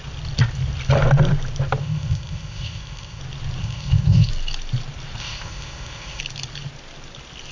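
Handling noise from filleting a halibut on a cleaning table: a knock just under half a second in, a short louder rustle and clatter about a second in, and smaller knocks after, over a low steady rumble.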